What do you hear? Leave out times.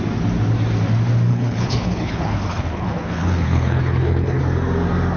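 Street traffic.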